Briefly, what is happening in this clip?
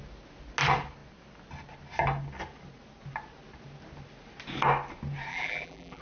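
Kitchen knife cutting a kabocha squash on a wooden cutting board: a handful of sharp knocks of the blade and squash against the board, with two brief scraping sounds of the knife working through the squash.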